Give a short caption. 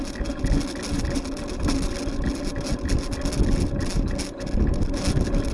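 Steady road and traffic noise heard from a bicycle-mounted camera while riding, with passing cars, wind buffeting the microphone and a faint steady hum.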